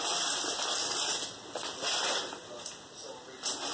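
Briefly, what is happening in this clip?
Irregular crunching and rustling.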